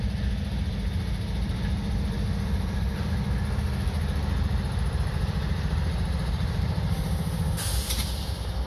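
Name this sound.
freight train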